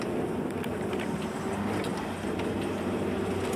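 Bus engine and road noise heard from inside the passenger cabin: a steady drone with a held engine hum and scattered light rattles.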